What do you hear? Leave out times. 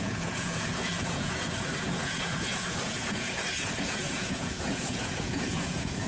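LNER A4 Pacific steam locomotive's three-note chime whistle sounding one long blast.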